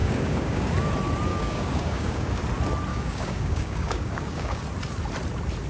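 Surf washing up the beach: a steady rush of breaking waves and fizzing foam, with wind on the microphone. A few short faint clicks come in the second half.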